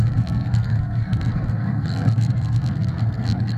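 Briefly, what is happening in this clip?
Mountain bike riding fast on a dirt trail: a steady low rumble of tyre and wind noise with frequent light rattles, picked up by a camera mounted on the bike or rider.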